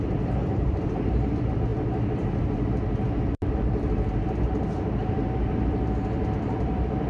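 Steady running noise of a Stadler FLIRT diesel multiple unit at speed, heard inside the carriage: an even low rumble with a faint steady whine above it. The sound drops out completely for an instant about halfway through.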